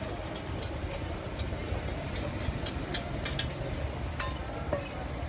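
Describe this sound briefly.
Eggs frying in oil on a large flat griddle, with scattered sharp crackling pops as oil is poured over them, over a steady low rumble.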